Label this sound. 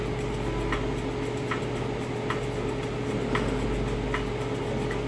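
ticking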